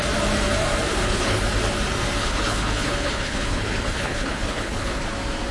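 Steady city street ambience: a constant low rumble and hiss of traffic and surroundings, with no single event standing out.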